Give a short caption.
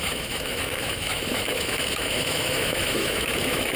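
Mountain bike rolling down a rocky dirt trail: steady tyre noise on loose gravel mixed with wind rushing over a helmet-mounted camera's microphone, with a few sharp clicks and knocks from the bike.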